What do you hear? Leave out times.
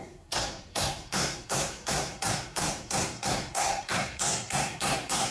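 Hammer blows on an aluminium lap joint clamped in a steel bench vise, bending the eighth-inch 5052 angle back to test a fusion weld made without filler rod. A few single strikes.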